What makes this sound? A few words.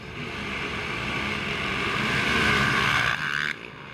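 ATV engine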